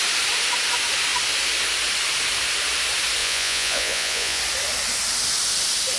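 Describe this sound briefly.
Public fountain's water jets running.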